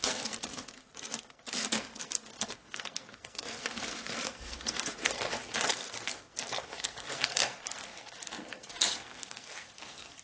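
Clear plastic kit bag crinkling and crackling as a hand works it open around grey plastic model sprues, with irregular clicks of the sprues shifting inside.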